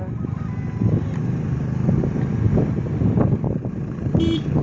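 Motor scooter running along a road, a steady engine and road rumble from the rider's own scooter, with a short horn toot about four and a half seconds in.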